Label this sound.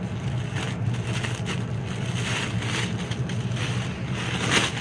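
plastic bag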